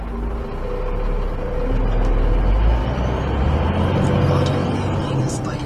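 HGV's diesel engine heard from inside the cab as the lorry moves slowly: a steady deep rumble that grows louder in the middle, with a faint whine rising in pitch.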